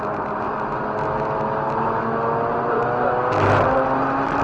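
Mazda RX-8's two-rotor Renesis rotary engine under hard acceleration, rising in pitch. About three and a half seconds in it shifts up, dropping to a lower note that starts climbing again. There is another brief loud burst near the end.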